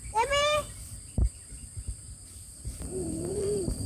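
Steady high insect chirring, with a short rising call about half a second in and a sharp loud thump about one and a half seconds in; a faint low wavering hum follows near the end.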